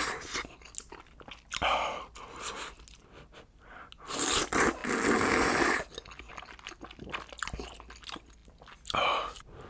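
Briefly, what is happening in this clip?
Close-miked mouth sounds of someone eating sundae-gopchang stew with ramen noodles.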